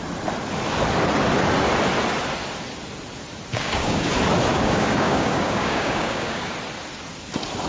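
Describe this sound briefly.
Ocean surf washing onto a beach: three swells of wave noise that rise and fall, with two abrupt jumps in level.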